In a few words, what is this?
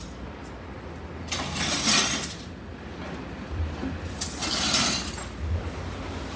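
broken glass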